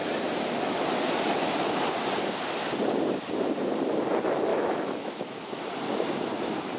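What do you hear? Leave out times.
Heavy ocean surf breaking and washing up the sand in foamy rushes, swelling and ebbing in long surges.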